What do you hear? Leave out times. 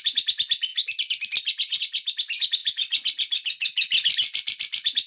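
Lovebird 'ngekek'.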